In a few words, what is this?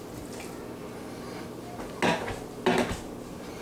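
kitchen items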